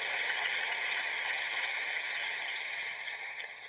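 Congregation applauding, a steady patter of many hands clapping that slowly dies down toward the end.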